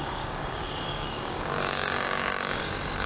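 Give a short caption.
Handheld percussion massage gun running against the body: a steady motor buzz.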